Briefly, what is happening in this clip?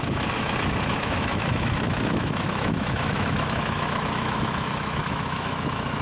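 Volkswagen New Beetle's 1.9-litre diesel engine running steadily at low speed while the car tows a heavy flatbed gooseneck trailer.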